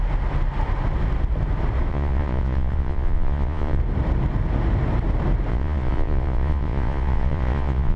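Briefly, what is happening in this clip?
A car driving in heavy rain, heard from inside the cabin: a steady low rumble of the car on the wet road, with rain falling on the car. No sudden cracks or claps of thunder stand out.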